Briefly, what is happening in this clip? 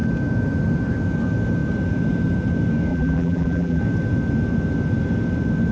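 Steady cabin roar of a Boeing 737-700 on approach, from its CFM56-7B turbofan engines and the airflow over the airframe. A steady high whine sits over the roar.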